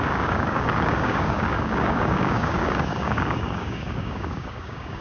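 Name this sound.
wind noise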